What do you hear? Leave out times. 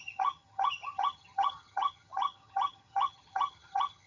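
Watercock calling.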